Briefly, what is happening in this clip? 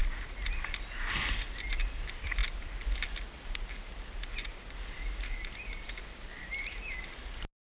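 Mongoose XR-350 alloy mountain bike rattling and clicking as it rolls over a rough dirt trail, under a steady low rumble.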